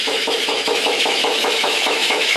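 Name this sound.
conch shell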